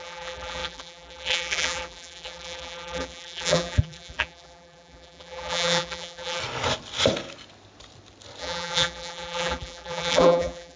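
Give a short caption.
A chef's knife chopping raw steak on a plastic cutting board.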